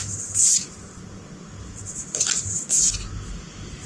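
Thin card game pieces sliding and brushing against each other as they are handled: four short rustling strokes in two pairs, near the start and about two and a half seconds in.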